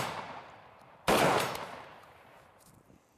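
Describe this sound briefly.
Fostech Origin 12 gas-operated semi-automatic 12-gauge firing buckshot.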